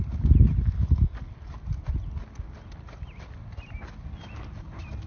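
Horse's hooves trotting on sand arena footing, with a louder low rumble in the first second or so.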